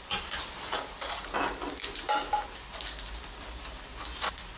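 A few faint clicks and light handling noise as electrical wires are pushed into the terminal slots of a plastic lamp holder. The sharpest click comes a little before halfway.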